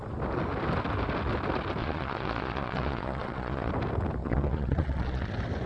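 Steady rumbling noise with wind buffeting the microphone.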